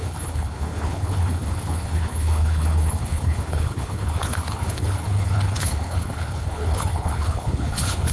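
Wind buffeting the microphone, a low rumble that rises and falls, with a few scattered clicks from handling the camera.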